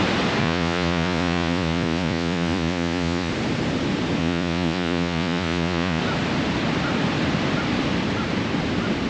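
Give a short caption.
Steady rushing of a large river waterfall, the Great Falls of the Androscoggin, running with heavy white water.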